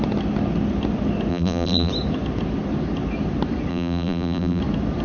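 Outdoor background noise with a steady low rumble and faint scattered ticks. A bird gives two short high chirps about one and a half seconds in.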